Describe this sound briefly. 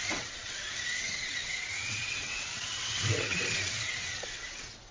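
Small electric motors of Losi Micro-T RC trucks whining, the pitch rising and falling as the throttle is worked, over a faint steady high tone, with a few light knocks.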